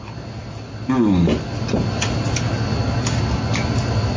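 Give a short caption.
Close-miked chewing of rice and sausage: soft wet mouth clicks and lip smacks at irregular intervals, over a steady low hum.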